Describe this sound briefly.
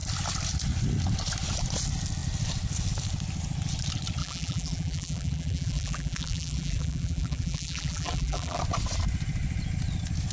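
Bare feet and hands working in shallow muddy water: irregular splashes, squelches, trickles and drips, over a steady low rumble.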